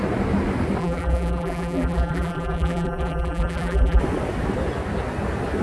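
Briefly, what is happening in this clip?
Wind rushing over the microphone and traffic noise while cycling along a busy road.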